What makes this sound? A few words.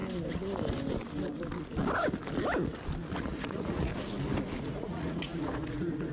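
zipper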